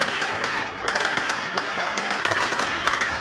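Fireworks crackling: a loud, dense, rapid crackle of many small pops from crackling stars, which eases slightly near the end.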